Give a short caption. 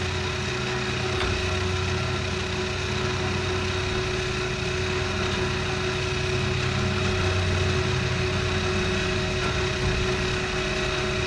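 A motor running steadily at an even speed, a constant tone over a low pulsing rumble, as the antenna tower is let down on its cable.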